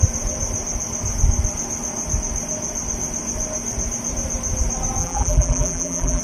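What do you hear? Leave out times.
Crickets chirring steadily at a high pitch, with a faint low hum underneath.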